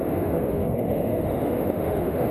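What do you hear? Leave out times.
Wind rushing and buffeting over the microphone of a paraglider in flight.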